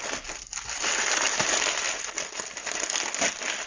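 Thin plastic packaging crinkling as hands unwrap a clear plastic bag and a white poly mailer: a near-continuous run of irregular crackles, with a brief lull a little under a second in.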